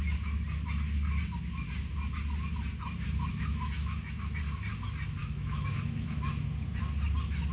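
A chorus of many short, repeated animal calls over a steady low rumble.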